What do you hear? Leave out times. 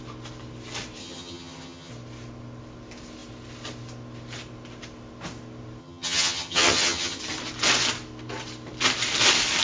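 Plastic and paper drapes and packaging crinkling and rustling in short bunches as used catheter-kit supplies are gathered up and thrown away.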